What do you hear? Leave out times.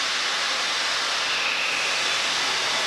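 A CNC wood router's machinery running with a steady, loud hiss and a faint whine, with no cutting strokes or impacts.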